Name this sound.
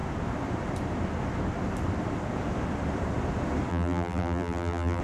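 background noise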